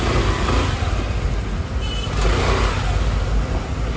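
A motor vehicle engine running with a steady low rumble.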